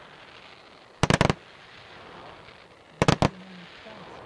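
Display fireworks bursting in two quick volleys of four or five sharp bangs each, about two seconds apart, with a faint hiss between them.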